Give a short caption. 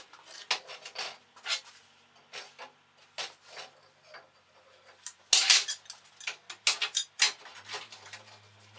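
Metal tools and firebricks being handled on a steel workbench.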